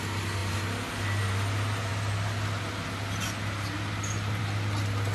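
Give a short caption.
Diesel engine of a Caterpillar 345B excavator running steadily with a strong low hum.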